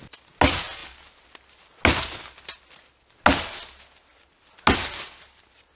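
An axe chopping into a fallen branch: four hard strikes, about one every second and a half, each dying away quickly.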